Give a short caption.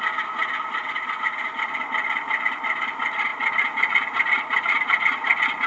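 Sound decoder in a model Class 47 diesel locomotive playing the Class 47's Sulzer diesel engine through a pair of small speakers. The engine runs steadily.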